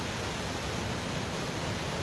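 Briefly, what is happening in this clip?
A river in flood pouring over a waterfall: a loud, steady rush of muddy floodwater.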